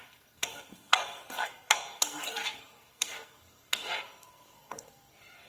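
Metal spatula scraping and knocking against a non-stick frying pan as diced chicken is stirred while it fries. The sharp strokes come about every half second to a second and stop near the end.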